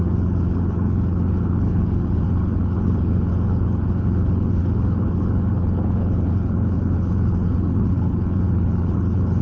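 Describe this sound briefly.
Robinson R22 helicopter in flight: its four-cylinder piston engine and rotors make a loud, steady drone that does not change.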